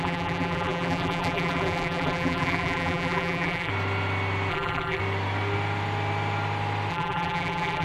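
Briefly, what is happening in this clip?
Heavy military crane truck's diesel engine running steadily.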